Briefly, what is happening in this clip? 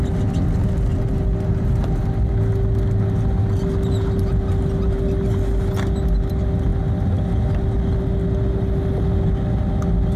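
Cabin noise of an Airbus A320neo landing: the steady rumble of the engines and the wheels on the runway.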